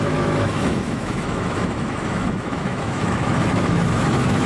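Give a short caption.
Auto-rickshaw's small engine running under way, heard from inside its open cabin, its pitch shifting up and down with speed.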